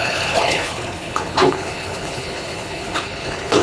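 Hot-air rework gun's blower hissing with a thin steady whine that stops within the first second. A few knocks and clicks follow as tools are handled on the bench, the loudest near the end.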